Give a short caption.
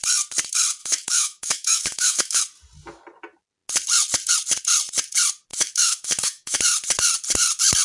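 Canon A-1 mirror damper gear train, worked by hand in the opened mirror box, chattering in quick runs of short, dry squeaks.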